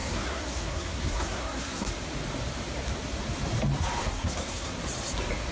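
Red dry-erase marker writing on a whiteboard: faint scratching strokes of the felt tip, with a light knock about three and a half seconds in.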